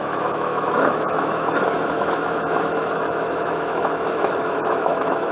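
Suzuki Burgman 200 scooter's single-cylinder engine running at a steady, even hum while riding slowly along a gravel road, with a few brief sharp ticks.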